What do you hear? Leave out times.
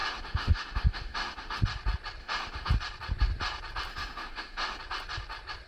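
MTH HO-scale Union Pacific 9000 4-12-2 steam locomotive model running on rollers, its onboard sound system giving a steady run of rhythmic steam chuffs.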